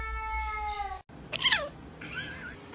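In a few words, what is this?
cat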